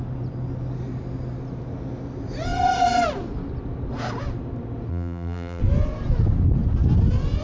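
9-inch FPV quadcopter's motors and propellers whining, the pitch swinging up and back down as the throttle is punched about two and a half seconds in and again near the end. Gusty wind rumbles on the microphone from about five and a half seconds in.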